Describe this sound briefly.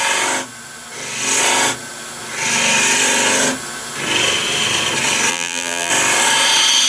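Round-nose scraper hollowing the inside of a wood blank spinning on a lathe, a steady scraping hiss.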